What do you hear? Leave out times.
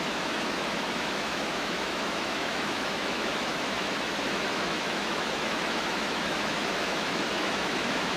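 Steady rain: an even, unbroken hiss with no single drops or thunder standing out.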